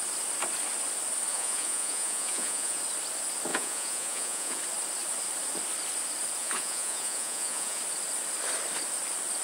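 Steady, high-pitched chorus of insects, with a few faint clicks scattered through it.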